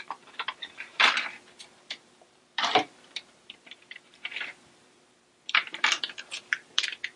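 Stiff clear plastic clamshell package crackling and clicking in the hands as it is opened and the small sight-mount parts are taken out: irregular sharp clicks and short crinkles.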